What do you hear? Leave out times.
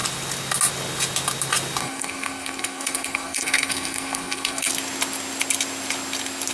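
Kitchen scissors snipping into a stiff sheet of dried kombu kelp: a long irregular series of short, crisp clicking snips.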